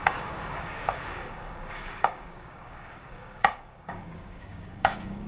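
Cleaver chopping squid balls on a wooden cutting board: five sharp knocks of the blade striking the board, irregularly spaced about a second apart, over steady background noise.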